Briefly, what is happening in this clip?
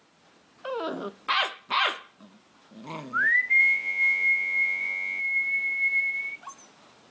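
Old English Sheepdog puppy barking in quick clusters of short, high barks.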